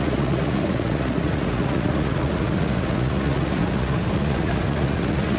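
Bell helicopter's rotor and turbine engine running in flight, a loud, steady drone with a fast low pulsing, heard from inside the cabin.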